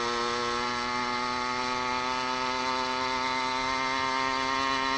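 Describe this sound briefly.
Two-stroke Phantom motorized-bicycle engine buzzing at high revs under throttle.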